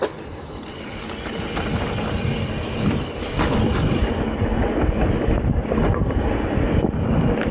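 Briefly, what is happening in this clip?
Mountain bike rolling fast over a dirt singletrack.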